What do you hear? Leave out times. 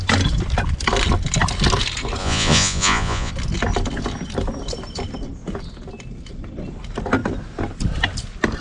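Repeated clicks and knocks of gear against a plastic fishing kayak, over a steady low rumble.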